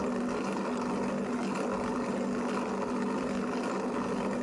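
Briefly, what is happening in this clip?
Steady running noise of a vehicle in motion: a constant low hum with an even rushing noise over it, unchanging throughout.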